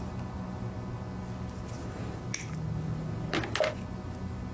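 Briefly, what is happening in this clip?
Sharp clicks and snaps of pliers and cutters working on rubber fuel line: about six separate ones.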